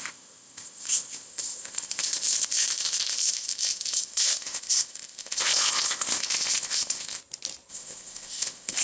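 Foil wrapper of a Pokémon trading card booster pack crinkling in irregular bursts as it is handled and torn open, with one sharp snap about halfway through.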